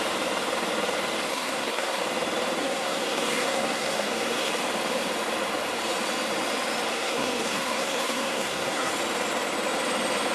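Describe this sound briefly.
Eurocopter EC135 T2+ helicopter starting up: the whine and hiss of its Turbomeca Arrius 2B2 turboshaft engines spooling up as the rotor turns, several high tones rising slowly in pitch and the whole sound growing gradually louder.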